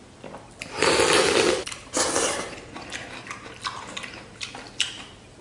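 A person eating noodles: two long, noisy slurps about a second in, then chewing and light clicks of chopsticks against a stainless-steel bowl.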